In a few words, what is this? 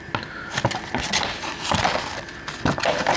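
paper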